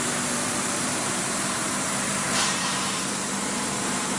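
Steady whir and hum of a running plastic pelletizing line's machinery, an even mechanical noise with a low steady hum beneath it.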